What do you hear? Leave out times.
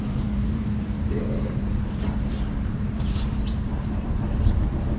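Small birds chirping faintly and intermittently over a constant low rumble.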